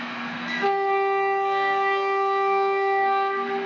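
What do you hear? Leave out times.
Tren Maya passenger train at a platform running with a steady mechanical hum.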